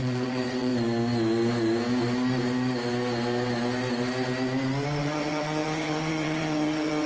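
Small petrol engine of a CHING YEE CY50 mini cultivator running at high speed while its rotary mixing blades churn sand and cement mix. The engine note is steady, sagging a little in pitch and recovering as the load changes.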